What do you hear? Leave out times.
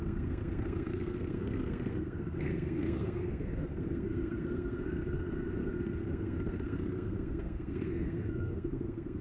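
Honda Shadow 750 ACE's V-twin engine running steadily while riding. The engine note rises and falls briefly a few times.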